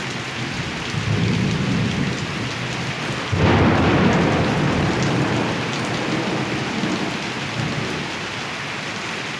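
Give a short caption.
Steady rain falling, with thunder.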